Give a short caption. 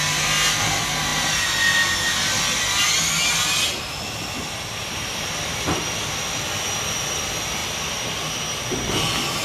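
A power tool's motor whining, its pitch wavering up and down as it runs.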